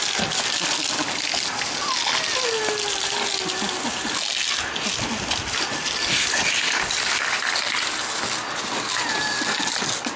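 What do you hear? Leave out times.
Hose sprinkler spray hissing and spattering onto a wet wooden deck, with irregular splashes as a Weimaraner lunges and bites at the water.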